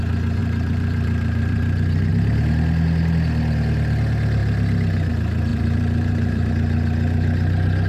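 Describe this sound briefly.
Off-road 4x4's engine running steadily at low revs while the vehicle crawls through bog mud.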